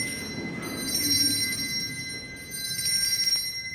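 Altar bells shaken three times, each a burst of bright, high, steady ringing with short breaks between, as the host is shown before communion.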